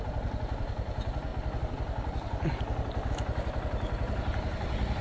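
Motorcycle engine running at low revs with a steady, even beat.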